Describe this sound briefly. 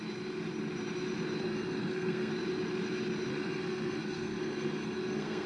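Helicopter running with its rotor turning: a steady hum with a thin high-pitched whine on top.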